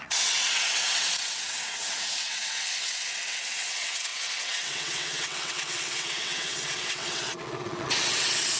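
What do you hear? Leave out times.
Handheld spot sandblaster gun blasting abrasive grit against a rusty steel truck frame.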